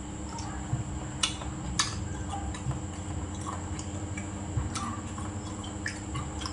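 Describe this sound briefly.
A man chewing a mouthful of food close to the microphone, with irregular wet mouth clicks and smacks over a steady faint background hum.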